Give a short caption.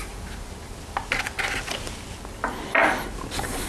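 A few light clicks and knocks from handling a Smith & Wesson M&P15-22 polymer rifle as its front takedown pin is pushed out to separate the upper from the lower receiver.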